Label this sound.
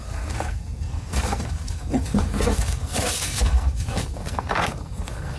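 footsteps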